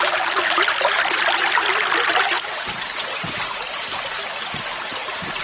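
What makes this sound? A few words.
creek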